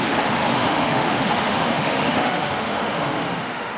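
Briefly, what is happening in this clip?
Steam-hauled passenger carriages rolling past with wheels clicking over rail joints.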